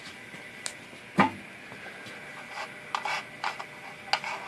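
A few light, sharp clicks and taps, the loudest about one and a half seconds in and a quick cluster near the end, over a faint steady high-pitched hum.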